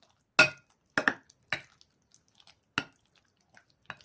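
A spoon knocking and clinking against a glass bowl while stirring a thick mayonnaise salad: about six separate clinks, the loudest about half a second in.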